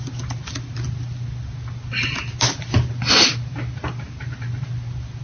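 Light typing on a computer keyboard: scattered soft key clicks, with one sharp click and a short rush of noise near the middle, over a steady low hum.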